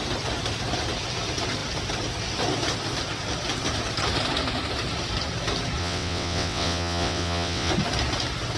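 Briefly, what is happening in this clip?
Light clicks and rubbing of plastic tube fittings being handled.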